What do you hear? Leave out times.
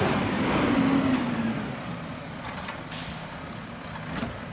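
Mack side-loader garbage truck's diesel engine idling.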